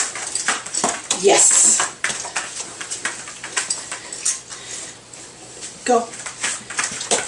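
A person's short spoken words, with "Go" near the end, over scattered light taps and clicks as a dog moves about and jumps up on foam floor mats.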